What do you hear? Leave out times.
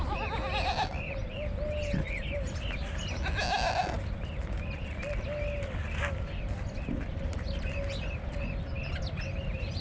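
Desi goats bleating in a pen.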